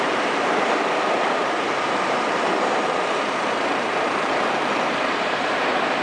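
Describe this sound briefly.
Budd R32 subway train running at speed through a tunnel: a loud, steady rumble of wheels on rail with a thin, steady high whine.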